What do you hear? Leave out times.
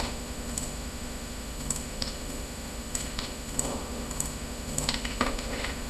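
Computer mouse clicking at irregular intervals, single clicks and quick little runs, over a steady low electrical hum and hiss.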